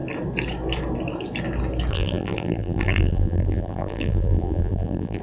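Wet, sticky squelches and irregular little clicks of a fork digging into baked macaroni and cheese and pulling up long strings of melted cheese, over a low steady hum.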